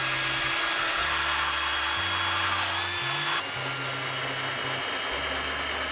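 A cordless drill spins a wire brush against rusty car-body steel, a steady whirr with a motor whine, scouring the rust off the bare metal. About three and a half seconds in it becomes a little quieter and changes tone, as a smaller wire wheel takes over from the cup brush.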